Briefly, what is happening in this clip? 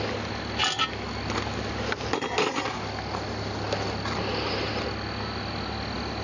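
A few light clinks and knocks of a cast iron Dutch oven and its lid as olive oil is poured into the pot, over a steady outdoor hiss with a constant high thin trill.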